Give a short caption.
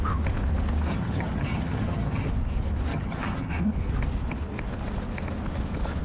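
Gloved hands and boots on the steel rungs of a tower crane's mast ladder, giving scattered clicks and knocks as the wearer climbs.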